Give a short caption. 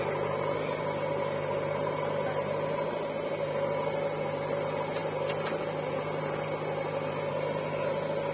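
Diesel engines of a standing tractor and a JCB 3DX backhoe loader running steadily.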